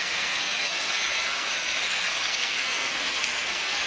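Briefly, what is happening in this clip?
Rain falling steadily, an even, unbroken hiss of drops.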